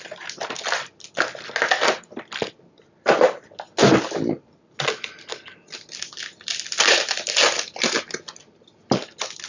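Plastic trading-card pack wrappers crinkling and tearing as hands handle the packs and open one, with cards being slid and set down, in short scattered rustles that are busiest from about six and a half to eight seconds in.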